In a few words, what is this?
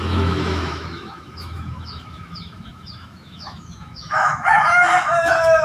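rooster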